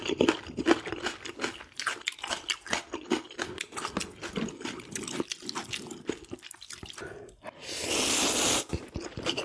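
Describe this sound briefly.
Close-miked eating of ramen and kimchi: continual wet chewing and crunching.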